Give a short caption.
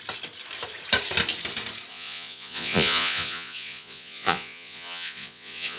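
Tap water running and splashing into a stainless steel kitchen sink as raw chicken pieces are rinsed, with a few sharp knocks of the steel bowl and wire strainer against the sink.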